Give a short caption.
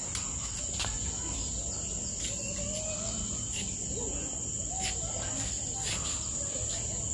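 Steady, high-pitched insect chorus over a low rumble.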